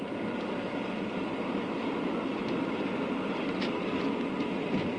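Steady running noise of a moving tram heard from inside the car: the rumble of the wheels on the rails and the car body, with a few light clicks and rattles.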